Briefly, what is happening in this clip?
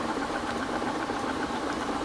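Motorcycle engine running steadily at low revs.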